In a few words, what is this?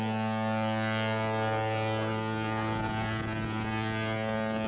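ship horn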